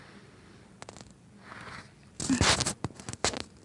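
A Boston terrier sniffing and snuffling close by, with a few light clicks and scrapes. One louder half-second snuffle comes about two and a half seconds in.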